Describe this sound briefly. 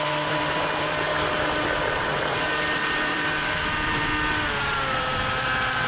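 Electric motor and propeller of a radio-controlled plane, heard from the plane's own camera, running with a steady whine that rises and falls as the throttle is worked.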